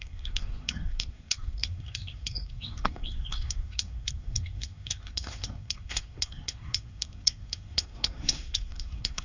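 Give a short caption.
Close-up eating and snail-picking sounds: chewing and crunching with sharp clicks of snail shells being worked open.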